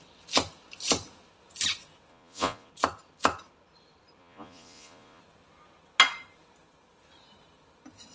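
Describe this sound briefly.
Cleaver chopping spring onions on a cutting board.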